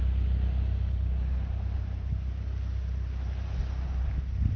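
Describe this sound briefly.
Wind buffeting the microphone over the steady hiss of a soft-wash spray gun spraying bleach solution onto a tile roof.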